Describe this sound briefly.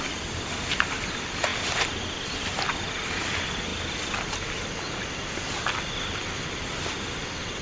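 Insects chirring steadily in high, thin tones.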